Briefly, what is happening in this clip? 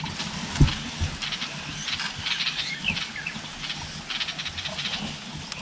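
Leaves rustling and a few sharp knocks as a greater coucal moves through the plant next to the camera. Scattered short bird chirps and a steady high hiss sound in the background.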